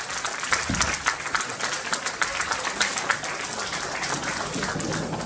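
Audience applauding, many hands clapping together in a dense, steady stream of claps.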